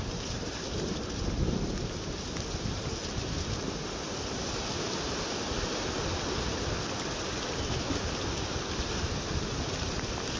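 Bicycle rolling fast down a rough, muddy dirt track: a loud, steady rush of wind on the microphone mixed with tyre rumble and rattling jolts.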